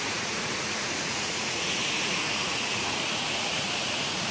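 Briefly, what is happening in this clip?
Water rushing steadily over rocks in a small cascading stream below a waterfall, an even hiss of splashing water.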